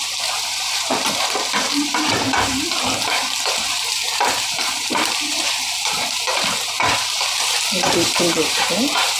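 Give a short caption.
Beaten eggs sizzling in hot oil in a frying pan while a spatula scrapes and taps against the pan at irregular intervals, stirring and breaking the half-cooked egg into scrambled pieces.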